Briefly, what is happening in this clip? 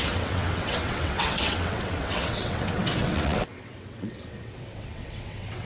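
Outdoor background noise picked up by a handheld camera, with scattered short clicks and knocks.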